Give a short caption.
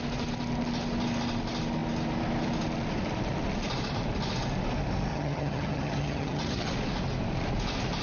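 Dennis Dart single-deck bus with a Cummins diesel engine and Allison automatic gearbox, running, heard from inside the passenger saloon as a deep, steady rumble.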